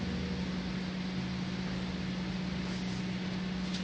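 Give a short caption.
Steady low electrical hum at one pitch.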